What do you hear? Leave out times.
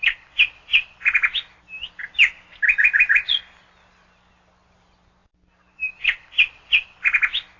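A bird chirping: a phrase of quick chirps and short rapid trills.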